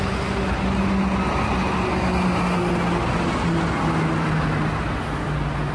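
City street traffic: vehicle engines and tyres running steadily, with a low engine hum that shifts slightly in pitch.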